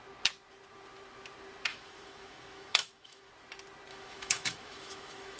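Sharp plastic clicks and taps from a TI-83 Plus calculator's case being handled and its back shell pulled apart. About half a dozen clicks come at uneven intervals, the loudest about two and a half seconds in, with a faint steady hum underneath.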